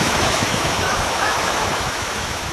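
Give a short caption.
Steady hiss of wind and sea water moving around a sea kayak's hull.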